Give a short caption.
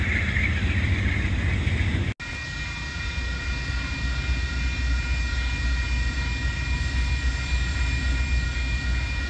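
Amtrak GE P42DC diesel locomotive passing with its engine running under load.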